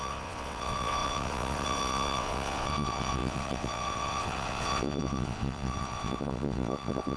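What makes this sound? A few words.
reversing alarm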